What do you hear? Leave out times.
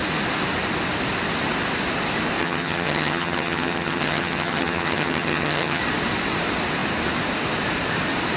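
Steady rush of a river's rapids and waterfall, an even roar of water.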